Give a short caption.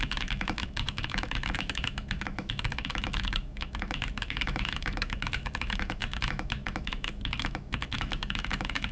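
Fast continuous typing on an LZ Physix custom mechanical keyboard with an FR4 plate, lubed Kiwi/Boba switches with UHMWPE stems, and lubed Durock stabilizers: a dense stream of keystrokes with a few brief pauses.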